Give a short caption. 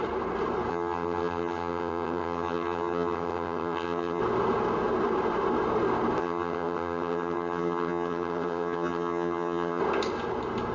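Steady background noise with a faint low hum, broken by a few soft clicks now and then.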